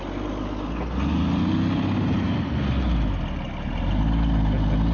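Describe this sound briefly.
New Holland TR88 combine's diesel engine running steadily at close range.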